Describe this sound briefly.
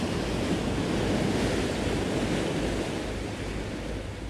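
Sea waves washing onto a rocky shore.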